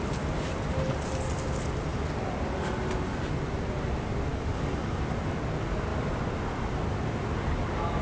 "Night with Shruti box in background in the time of COVID19" Soundscape
Chapter LXXIV of Ascolto il tuo cuore, città. I listen to your heart, city
Tuesday May 12th 2020. Fixed position on an internal terrace at San Salvario district Turin, fifty two days after emergency disposition due to the epidemic of COVID19.
Start at 10:43 p.m. end at 11:07 p.m. duration of recording 23’52”
Piemonte, Italia